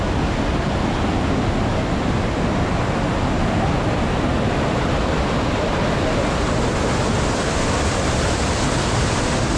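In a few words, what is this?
waterfall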